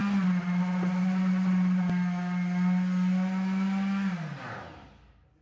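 Electric sheet sander with a rectangular pad running against a painted wall with a steady motor hum, dipping briefly in pitch near the start. About four and a half seconds in it is switched off and winds down with falling pitch.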